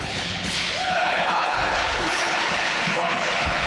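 Arena crowd noise that swells about a second in, with voices shouting, as a touch is scored in a sabre bout.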